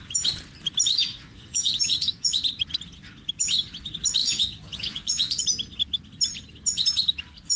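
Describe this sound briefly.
European goldfinch singing: a fast, tinkling twitter of short high notes strung into quick phrases, nearly without a break.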